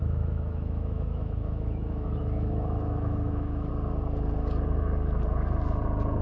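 An engine idling steadily nearby: a constant low rumble with an even hum on top that doesn't change in pitch.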